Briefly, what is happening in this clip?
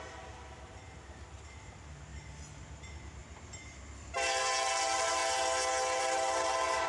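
A CSX freight locomotive's air horn sounds the grade-crossing signal, two long blasts, a short one and a long, as the train approaches, over the low rumble of the engines.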